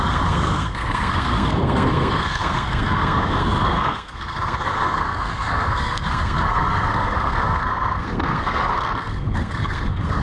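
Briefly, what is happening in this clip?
Skis sliding and scraping on groomed snow during a downhill run.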